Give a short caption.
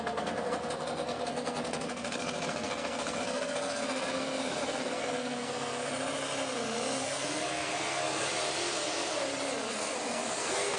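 Diesel pickup engine, a Ford Super Duty's 6.0-litre Power Stroke V8, running flat out under full load as it drags a weight-transfer sled. The pitch holds steady.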